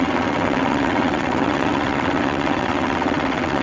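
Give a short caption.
Rice husk grinding mill running steadily under load, grinding husks into fine bran: a constant machine hum with a dense grinding hiss, unchanging throughout.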